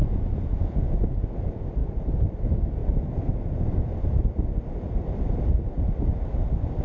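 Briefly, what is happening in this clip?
Heavy wind rushing over the microphone of a paraglider in flight.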